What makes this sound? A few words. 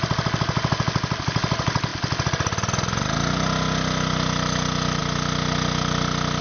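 water pump engine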